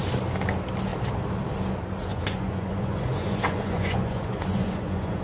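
Glossy pages of a thick photobook being turned and handled by hand: soft paper rustles and light clicks about once a second, with a sharper click near the middle and another near the end.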